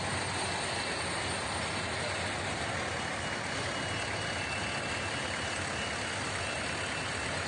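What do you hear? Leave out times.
Several farm tractors' diesel engines running together in a slow-moving convoy.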